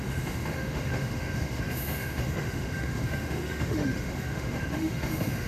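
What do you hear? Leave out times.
Aurizon minerals freight train passing, its wagons rolling by in a steady low rumble with a faint, thin steady whine above it.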